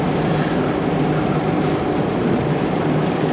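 Steady room noise in a hall: a low, even hum under a constant hiss, with no speech.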